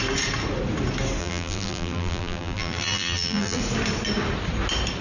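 Metal tubes and screw fittings of a pull-up station frame clinking and clicking as the parts are handled and fitted together: a sharp clack at the start, a cluster of clinks about three seconds in, and a single sharp click near the end.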